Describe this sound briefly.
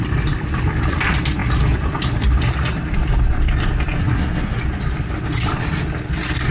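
Foil-lined baking tray being handled, with the aluminium foil crinkling in short crackles and light clicks over a steady low rumble.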